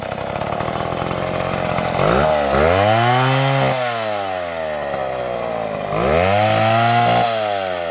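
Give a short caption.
Two-stroke STIHL chainsaw with a long bar, cutting into a log and revved up and down in about five bursts, each rising and falling in pitch.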